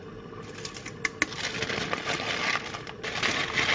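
Wax paper and a plastic bag crinkling and rustling as shredded cheese is tipped from the paper into the bag, with two sharp clicks shortly after a second in and the rustling loudest near the end.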